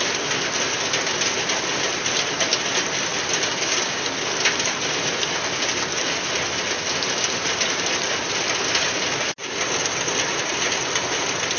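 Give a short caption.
Steady rain falling.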